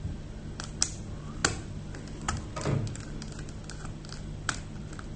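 Small screwdriver clicking and tapping on the laptop's motherboard screws and metal frame while backing the screws out. A few sharp clicks, the loudest about a second in, among lighter, scattered ticks.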